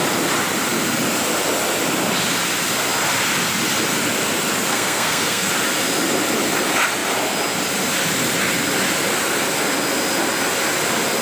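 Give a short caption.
Pet grooming dryer blowing steadily: a loud, even rush of air with a faint motor whine.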